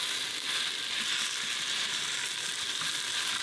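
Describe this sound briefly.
Sliced mushrooms and onions sizzling in a small stainless-steel saucepan on a gas burner as a spatula stirs them.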